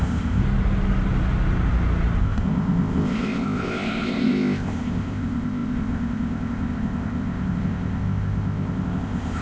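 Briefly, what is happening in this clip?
Turbocharged BMW M52 inline-six in an E30, heard from inside the cabin as the car accelerates through the gears. The engine note climbs with each pull and drops at each upshift, several times over.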